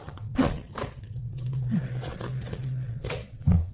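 A large kitchen knife forced through a raw spaghetti squash's tough rind until it splits in half, with several sharp knocks of the blade and squash on a plastic cutting board, the loudest two near the end.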